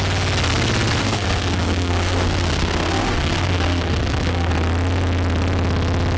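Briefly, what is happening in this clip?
KTM 1190 Adventure motorcycle's V-twin engine idling loudly just after starting, its pitch shifting slightly a couple of times with small throttle changes as the bike is moved slowly.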